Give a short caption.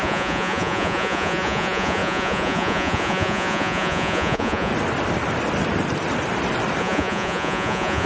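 Ocean surf breaking and washing up a sandy beach: a steady, even rush of water with no single wave standing out.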